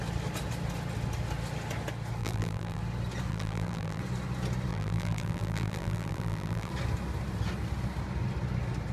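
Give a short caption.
Miniature ride-on train heard from aboard while moving: a steady engine hum, with occasional light clicks and rattles.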